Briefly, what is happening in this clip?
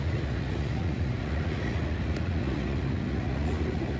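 Norfolk Southern freight train's diesel locomotive approaching and passing beneath.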